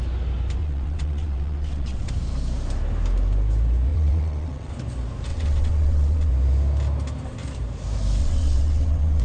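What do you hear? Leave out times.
MAN TGX 470 truck's six-cylinder diesel engine and road noise heard from the cab while driving, a steady low drone.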